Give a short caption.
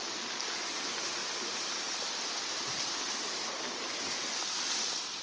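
Muddy floodwater rushing across a street in a cloudburst, with heavy rain.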